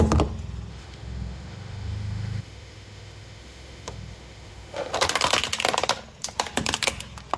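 A car tyre crushing things: a short loud crunch just after the start as it flattens a row of cups, then a few seconds later a rapid run of plastic cracks and snaps, tapering into single cracks, as it crushes a plastic toy sports car.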